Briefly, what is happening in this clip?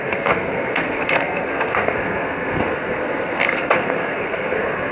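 Scattered small clicks and taps of a projector's circuit board and ribbon-cable connectors being handled and pulled loose, over a steady hiss.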